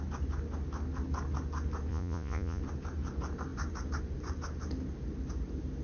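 A baby rabbit chewing chopped lettuce and carrot: a faint, rapid, even crunching at about six chews a second, with a brief rustle of leaves near the end as it noses into the salad.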